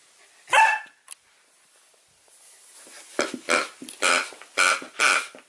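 A Samoyed puppy gives one sharp bark about half a second in, a demand for her dropped toy to be picked up. Near the end comes a quick run of five short pitched sounds as she bites a plush porcupine toy held to her mouth.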